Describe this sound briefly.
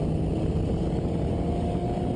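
Porsche 944 Turbo's turbocharged 2.5-litre four-cylinder engine accelerating hard.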